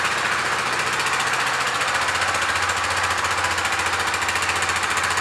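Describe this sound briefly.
A click and a brief steady tone.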